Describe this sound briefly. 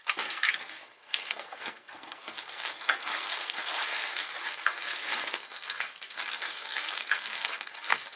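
Food packaging crinkling and rustling as it is opened, with scattered small clicks.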